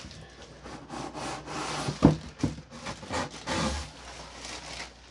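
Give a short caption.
Cardboard box flaps and inserts scraping and rustling as a plastic-wrapped crossbow is pulled out of its shipping box.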